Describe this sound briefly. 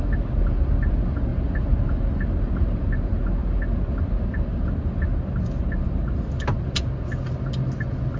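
Steady low rumble of tyres and engine heard from inside a car driving along a quiet street.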